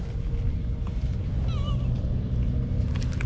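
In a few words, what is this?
cat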